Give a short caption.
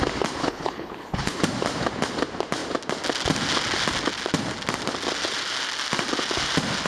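Fireworks display.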